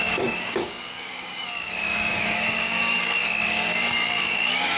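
Electric hand mixer running, its beaters working stiff cookie dough in a plastic bowl, with a steady motor whine. Two sharp knocks come under a second in, then the sound dips for about a second before picking back up.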